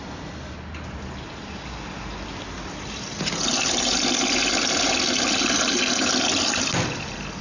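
Commercial front-loading washing machine in its wash cycle. A low steady hum runs for the first half. About three seconds in, a loud rush of water in the drum starts, and it stops abruptly with a click shortly before the end.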